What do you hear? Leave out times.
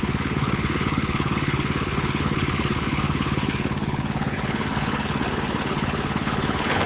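Small gas engine on a Woodland Mills HM122 portable bandsaw mill running steadily.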